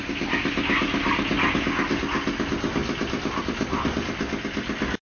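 Septic vacuum truck's engine-driven suction pump running steadily while siphoning out a septic tank through its hose: a fast, even pulsing under a loud hiss. It cuts off abruptly near the end.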